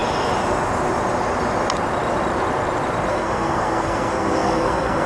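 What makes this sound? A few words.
ambient noise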